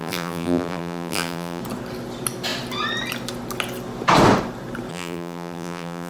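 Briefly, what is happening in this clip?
Fingers picking apart and cracking a boiled blue crab's shell, with small clicks and cracks and chewing.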